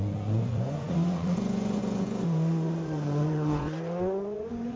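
Sports car engine accelerating hard, its pitch climbing in steps, dropping once about halfway through as it shifts up a gear, then climbing again.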